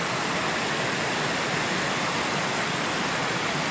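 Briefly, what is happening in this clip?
Steady rush of water pouring over a reservoir weir overflow, an even, unbroken roar of falling and flowing water.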